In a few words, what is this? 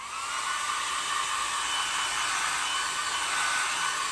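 hair dryer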